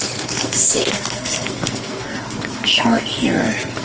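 Paper and foil blind-bag packaging being handled: short crinkles and clicks in the first second and a half, with a brief soft murmured voice about three seconds in.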